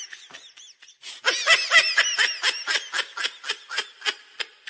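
A woman laughing hysterically in high-pitched, quick rhythmic bursts. The laughter is quieter at first, strongest about two seconds in, and fades near the end.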